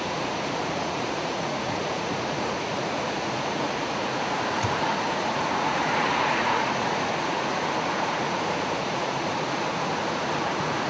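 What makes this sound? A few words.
river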